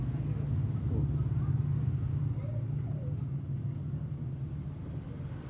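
Steady low engine rumble of nearby road traffic.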